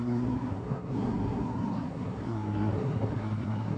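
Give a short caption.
Motorcycle engine running steadily at road speed.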